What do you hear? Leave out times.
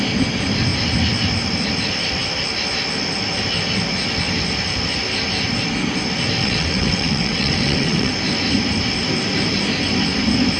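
Night insect chorus, a steady high-pitched buzzing with brief breaks, over an uneven low rumble.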